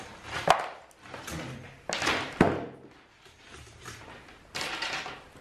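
Wiring harnesses and plastic connectors being handled on a plywood workbench: wires rustling, with a few sharp knocks of the connectors and module against the wood.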